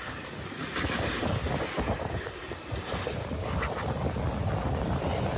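Hurricane-force wind gusting hard and buffeting the microphone, with sheets of wind-driven rain and spray; the gusts grow gradually louder toward the end.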